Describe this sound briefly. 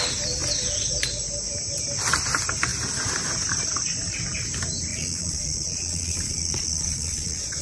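Steady high-pitched buzzing of insects, like crickets, in the forest.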